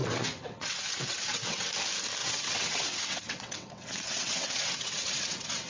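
Plastic packaging bag crinkling and rustling as it is torn open and pulled off a computer power supply, with short pauses about half a second in and again about three and a half seconds in.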